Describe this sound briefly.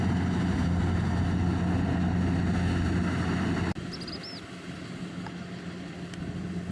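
Kubota DC70 rice combine harvester working in the field, its diesel engine giving a steady low hum under a dense wash of machinery noise.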